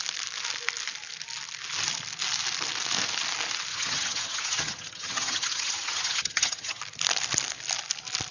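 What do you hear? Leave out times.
Thin plastic bags being crumpled and scrunched without a break.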